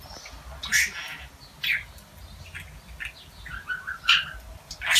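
Pet budgerigars chirping: a few sharp, high chirps spaced about a second apart, with softer warbling chatter between them.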